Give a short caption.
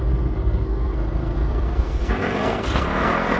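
Polaris RZR side-by-side UTV engine revving hard over and over, its pitch rising and falling as the throttle opens and closes. The sound changes suddenly several times, with stretches of heavy low rumble.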